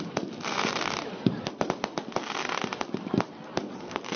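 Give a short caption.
Fireworks display: aerial shells and ground fountains going off, many sharp bangs and crackles in quick succession, with short stretches of hiss between them.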